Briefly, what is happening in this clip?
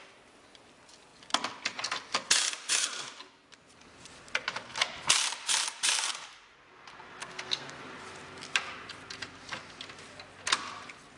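Impact wrench hammering in several short bursts as it loosens the subframe bolts, with a steadier running sound between the bursts.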